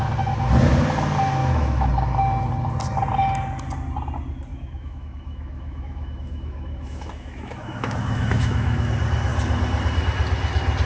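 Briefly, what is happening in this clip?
A 1999 Cadillac Seville STS's Northstar V8 idling just after a cold start.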